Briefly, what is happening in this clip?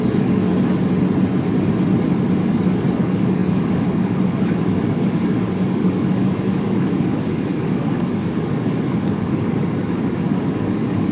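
Cabin noise inside a Boeing 737-800 on approach: a steady rush of airflow with the hum of its CFM56 jet engines.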